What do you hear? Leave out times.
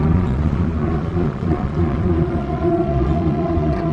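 Škoda 14Tr08/6 trolleybus under way, heard from the front of the passenger area: a steady multi-tone electric whine from its traction motor and drive equipment over road and body rumble.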